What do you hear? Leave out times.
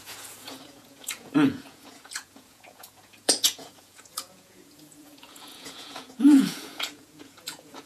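A person chewing a mouthful of chicken burrito close to the microphone.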